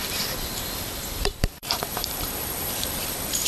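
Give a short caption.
A few sharp clicks over a steady background hiss.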